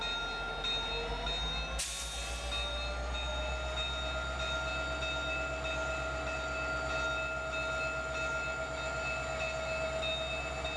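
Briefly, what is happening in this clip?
EMD SD60 diesel-electric locomotives passing close by with the 16-cylinder engine and turbocharger whining.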